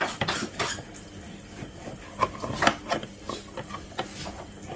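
Irregular clinks and knocks of kitchen utensils and containers being handled while a punch is mixed, with a few sharper knocks about two and a half and three seconds in.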